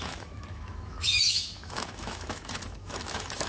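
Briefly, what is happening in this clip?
Plastic potting-mix bag rustling and crinkling in bursts as a rubber-gloved hand scoops soil out of it and works it into a heap.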